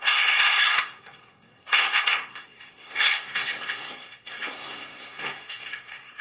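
Steel tent-frame tubes clanking against one another as they are handled and sorted, in about five separate clatters, each ringing briefly with a metallic tone.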